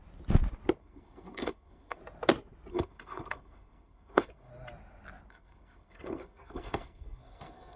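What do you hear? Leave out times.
Handling noise from a boxed Funko Pop figure: irregular knocks, taps and scrapes of the cardboard box and its plastic window being picked up and turned over. About eight sharp knocks stand out.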